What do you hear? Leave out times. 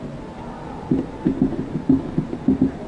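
Scattered dull knocks and taps of a plastic spatula and hands on a cutting board while peanut butter is spread on a tortilla, over steady background noise.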